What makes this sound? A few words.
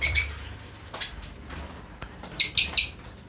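lovebird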